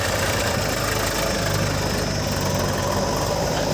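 Eicher 380 tractor's diesel engine running steadily as it pulls a trolley loaded with mud.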